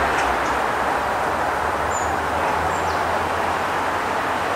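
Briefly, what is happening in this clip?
Steady outdoor background hiss with small birds giving scattered brief, high chirps.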